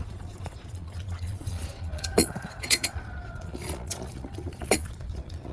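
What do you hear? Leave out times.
Eating utensils clinking against bowls and plates during a meal.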